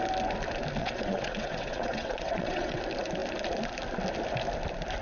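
Underwater sound picked up by an action camera in its waterproof housing while snorkelling: a muffled, steady water rush with many faint crackling clicks.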